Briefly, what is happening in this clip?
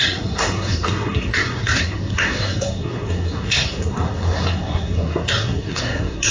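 Eating sounds at a table: scattered, irregular clicks and mouth smacks of chewing, with thin metal chopsticks tapping against a pan of tteokbokki.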